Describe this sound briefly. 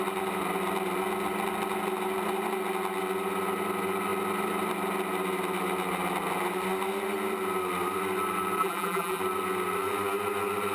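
Tricopter's three electric motors and propellers buzzing steadily, heard from its onboard camera, with the pitch wavering slightly as the throttle changes.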